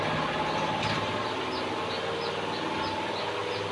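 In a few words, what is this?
bird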